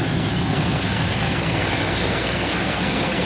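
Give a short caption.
383 cubic-inch small-block Chevy stroker V8 running on an engine dyno, holding a steady speed with no revving up or down. A constant high-pitched whine sits above the engine note.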